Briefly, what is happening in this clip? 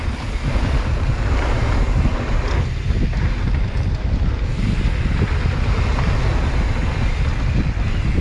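Wind buffeting the microphone while riding a mountain bike fast down a flow trail: a steady, loud rush with a deep rumble, dipping briefly a few times.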